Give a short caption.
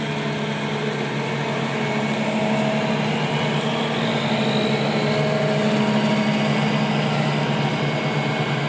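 New Holland self-propelled forage harvester chopping corn, its engine and cutterhead running with a steady drone and a high whine over it, growing louder as it comes closer, with the silage truck's engine running alongside.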